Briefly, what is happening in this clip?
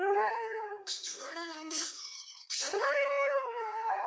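Siberian husky howling along with a squeaking rubber chicken toy.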